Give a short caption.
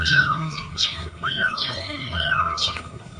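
Kittens mewing over and over.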